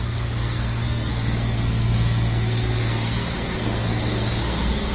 Nangan Township, Taiwan - Birds singing
Birds singing, Traffic Sound, Abandoned military base
福建省 (Fujian), Mainland - Taiwan Border